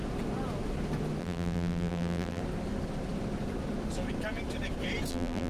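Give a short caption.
Tour bus engine and tyres on a gravel road, heard from inside the cabin while driving.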